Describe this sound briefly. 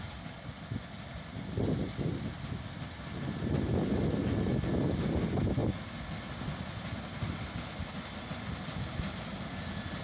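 Case IH 5140 Axial-Flow combine harvesting, its diesel engine and threshing machinery running steadily and growing louder as it approaches.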